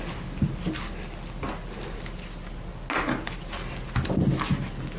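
Plastic vent caps being pressed back into the cell openings of a 12-volt deep-cycle lead-acid battery: a few light clicks, one sharp snap about three seconds in, then a short cluster of softer knocks.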